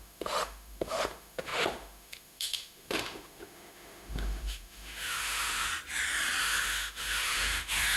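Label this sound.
rubbing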